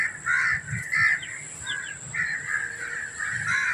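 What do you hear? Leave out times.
Many birds calling and chattering at once, a continuous dense chorus of short overlapping calls.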